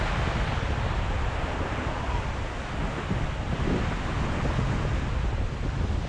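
Wind blowing across the microphone as a steady low rumble, over the wash of small waves breaking and running up a sandy beach.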